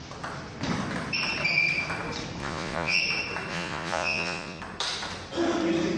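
Table tennis rally: a celluloid ball clicking sharply back and forth off the bats and the table, with short high squeaks in between. Near the end comes a brief voice as the point ends.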